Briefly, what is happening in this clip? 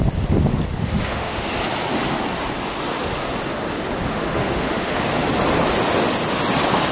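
Small waves breaking and washing up a sandy shore.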